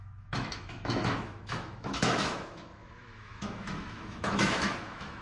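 Sheet-metal quarter panel rattling, scraping and knocking against the car's body shell as it is worked into place, in three bursts of a second or so each.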